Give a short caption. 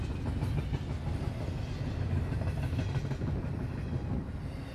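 Double-stack intermodal container well cars of a CSX freight train rolling past at close range: steel wheels on rail making a continuous loud rumble.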